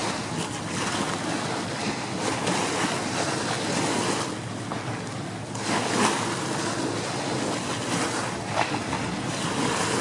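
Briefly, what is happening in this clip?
A fleet of powerboats running past at speed: a steady wash of engine noise and churning wake water, buffeted by gusts of wind on the microphone.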